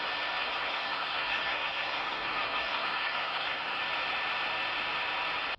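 Handheld hair dryer running steadily, a rush of air with a steady motor whine, stopping suddenly near the end.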